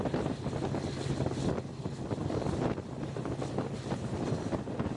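Train running at speed heard from an open carriage window: wind buffets the microphone over the rumble of the coaches on the track, with a steady low hum underneath.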